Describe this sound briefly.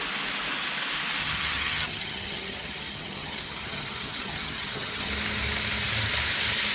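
KATO N-gauge 683 series 4000 'Thunderbird' model train running on the layout's track.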